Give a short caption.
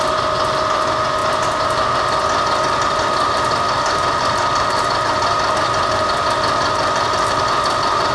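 Vertical milling machine taking a finishing cut with a shell mill across a steel steering arm: a steady whine from the spindle and cutter, with fine rapid ticking from the cutter teeth and chips.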